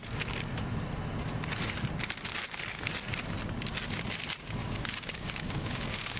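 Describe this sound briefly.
A paper takeout bag being handled close up, rustling and crinkling in a dense run of crackles, over a low steady car-cabin rumble.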